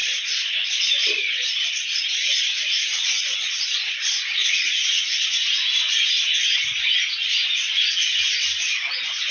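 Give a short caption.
Many small birds chattering steadily all at once, a dense high twittering with no pauses.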